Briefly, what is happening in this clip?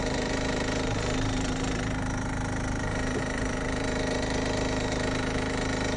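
Tractor engine running at a steady speed, pulling a DSV spring-tine vibrocultivator through the field.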